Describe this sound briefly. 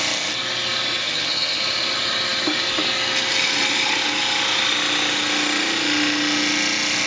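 Bandsaw starting and running, cutting into the splined wooden frame.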